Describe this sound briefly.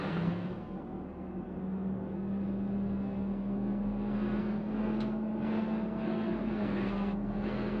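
Dennis Dart SLF bus heard from inside the saloon as it pulls away.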